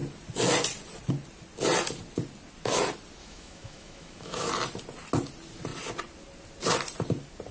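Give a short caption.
Kitchen knife cutting a ripe manalagi mango on a wooden board.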